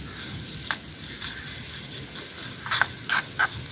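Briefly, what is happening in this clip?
Chopped aromatics and whole spices sizzling in a tiny aluminium kadai over a small wood fire, while a small metal spoon clicks and scrapes against the pan as they are stirred.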